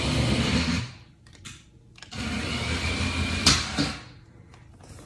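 Small electric motor and gearbox of a toy remote-control truck whirring as it drives, in two bursts of about a second and a half each, with a sharp click near the end of the second burst.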